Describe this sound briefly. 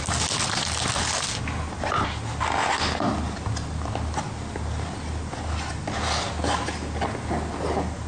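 A cardboard camera box being opened by hand: a seal tab peeled off and the lid and inner flaps pulled open, giving papery rustling, tearing and scraping.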